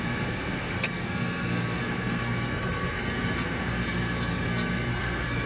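Steady hum of a running machine or electrical appliance, with a high, even whine over it that does not change. A few light clinks of forks and chopsticks on plates.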